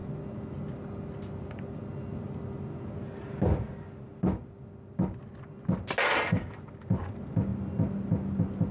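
A 14 lb sledgehammer swinging on a hinge, released from a 500 mm pull-back, strikes a fibreglass caravan wall hard about three and a half seconds in. It then bounces against the panel again and again, the knocks coming quicker and fainter until they die out, with a brief scraping rush around the fifth knock. A steady low hum runs underneath.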